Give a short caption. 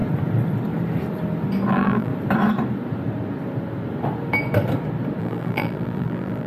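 A spoon clinking against a bowl now and then while someone eats curry dipping noodles, with small eating noises between.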